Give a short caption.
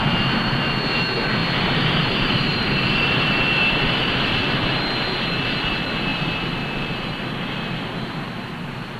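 Jet engines of a four-engine jet airliner running on the ground.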